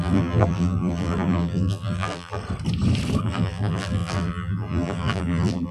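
A fishing net being hauled aboard a small outrigger boat by hand: scattered knocks, clicks and rustles of net against the boat, over a steady low rumble.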